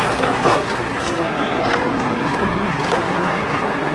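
Water lapping and splashing close by, with wind and a few light clicks; a faint steady hum joins about one and a half seconds in.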